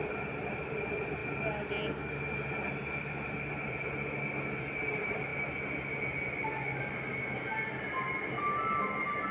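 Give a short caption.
Taipei Metro Circular Line train running at speed, heard from inside the car: a steady high electric motor whine over wheel and track rumble.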